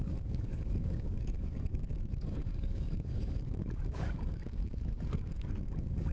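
Wind buffeting the microphone: a steady low rumble with a faint hum, the sound of open water heard from a boat.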